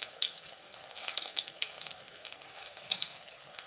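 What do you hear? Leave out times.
Besan-battered pumpkin slices (kumror chop) deep-frying in hot oil.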